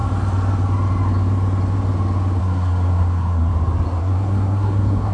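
Quad bike (ATV) engine running steadily as it is ridden, a continuous low drone with a brief dip about four seconds in.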